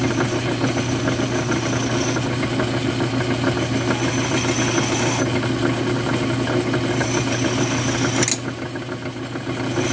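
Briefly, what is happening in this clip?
Milling machine running steadily with a workpiece spinning in its spindle, while a hand file is held against the turning edge to deburr it; a faint high scraping comes and goes in stretches.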